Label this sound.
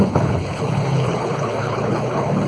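outboard motor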